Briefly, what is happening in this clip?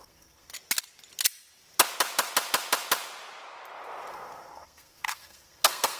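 A 9mm compact pistol fired in four quick strings of rapid shots, about five to eight shots per string, with a long echo trailing off after each string.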